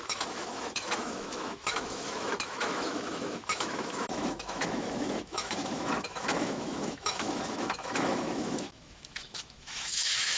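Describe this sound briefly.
Hot steel axe head, forged from a car axle, quenched in a water trough for hardening: loud hissing sizzles each time it is plunged in, five dips, each shorter than the last.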